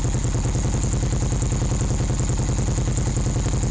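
Cruiser motorcycle engine idling through staggered dual chrome exhaust pipes: loud and steady, with an even, rapid pulsing beat.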